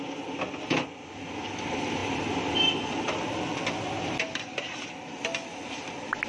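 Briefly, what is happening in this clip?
Steady sizzling on a large flat griddle (tawa) as rice and chopped coriander are tipped onto hot bhaji, with clanks of metal utensils on the griddle.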